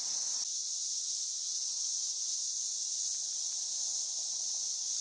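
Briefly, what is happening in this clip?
Dense chorus of 13-year periodical cicadas (Brood XIX) singing in the trees: a loud, unbroken, high-pitched drone that holds steady throughout.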